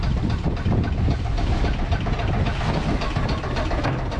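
Strong wind buffeting the microphone, making a loud, uneven low rumble, with many small clicks and rustles as a nylon gill net is hauled across the boat's deck.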